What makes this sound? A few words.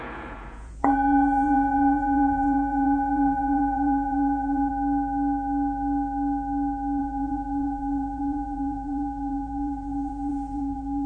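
singing bowl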